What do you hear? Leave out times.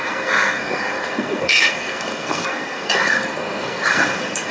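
Fingers mixing rice with fish curry on a steel plate, with scattered clinks of the steel plate and bowl.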